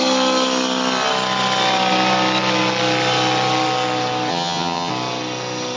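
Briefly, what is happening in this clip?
Align T-Rex 700N DFC nitro RC helicopter flying aerobatics.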